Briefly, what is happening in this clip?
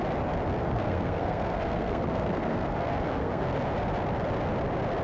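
A motorcycle on the move at steady speed: loud, steady rush of wind over the microphone, with the engine running underneath.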